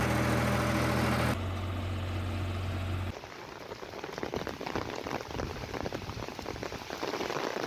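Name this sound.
tractor engine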